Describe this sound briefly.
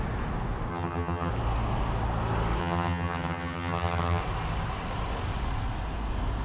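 Motor vehicle driving along a street: steady engine hum with tyre and wind noise.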